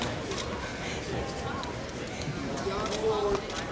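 Overlapping voices of spectators and coaches calling out in a large gym hall, with one louder, held call a little after three seconds in.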